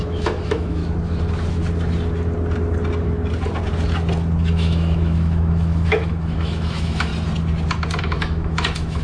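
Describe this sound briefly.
Hard plastic clicks and knocks as a truck's plastic grille is handled and its clips are worked loose.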